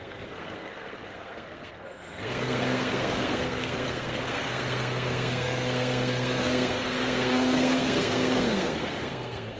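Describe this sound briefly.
Electric motor and propeller of an Apprentice S 15e model airplane, heard from a camera on its wing under a loud rush of air.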